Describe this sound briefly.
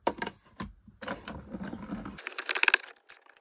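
White card stock being handled and a die-cut log shape worked free of the cutting die: paper rustling and crinkling with irregular small clicks and taps.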